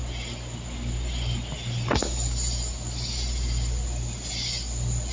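Night insect chorus of crickets and similar insects, a rhythmic pulsing trill, over a steady low hum. One sharp knock comes about two seconds in.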